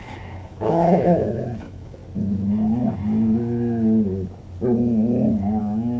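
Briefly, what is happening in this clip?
Dogs growling in play.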